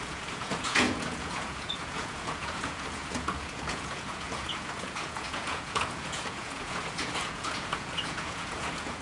Blackland, Austin, TX, USA - Rain After the Eclipse 2
Recorded with a Pair of DPA4060s and a Marantz PMD661